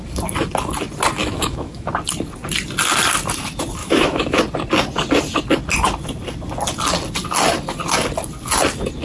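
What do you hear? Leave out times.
Close-miked eating: a person biting and chewing crispy fried food and curried chicken, with many irregular crunches and mouth sounds.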